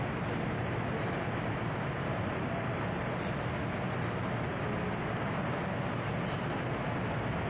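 Steady rushing noise with no distinct events and no voices.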